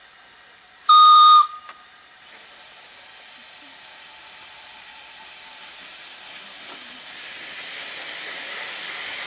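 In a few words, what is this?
steam locomotive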